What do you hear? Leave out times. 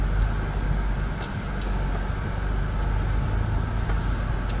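Mitsubishi Montero Sport's V6 engine idling steadily, heard from inside the cabin, with a few faint clicks.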